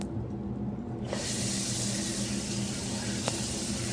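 A sharp click, then about a second in a sink faucet is turned on and water runs steadily into the sink.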